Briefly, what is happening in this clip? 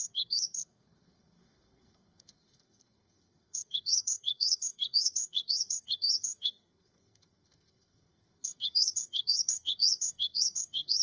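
Cinereous tit (gelatik batu) singing.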